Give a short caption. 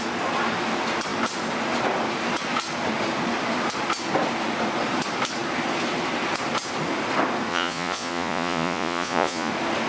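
Automatic shrink-film cut-and-seal packaging machine running: a steady mechanical clatter with frequent, irregular clacks and knocks from its moving parts.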